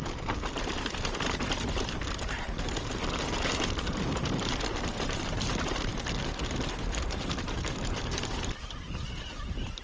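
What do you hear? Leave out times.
Wind rushing over the camera microphone as a mountain bike rides a rough, stony trail, with steady knocks and rattles from the bike over the stones.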